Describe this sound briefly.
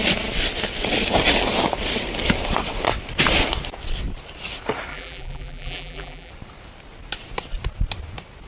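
Dry fallen leaves rustling and crunching under footsteps.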